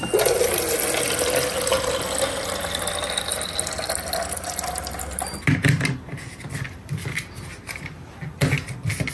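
Water from a purifier tap running into a small glass bottle, its pitch rising as the bottle fills, for about five seconds. Then a few plastic knocks as a water bottle is fitted onto a toy water dispenser.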